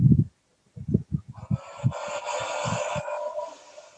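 Deep breathing picked up by a video-call microphone: irregular low puffs of breath against the mic, and about one and a half seconds in, a hissing breath that lasts nearly two seconds.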